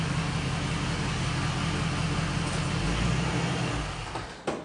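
A 1974 Jeep Cherokee's engine running as the truck rolls slowly into a garage and stops, then shut off about four seconds in. A sharp clunk near the end, as the driver's door is opened.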